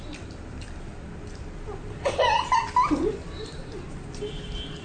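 A girl giggling briefly about two seconds in, over low room noise with a few faint clicks.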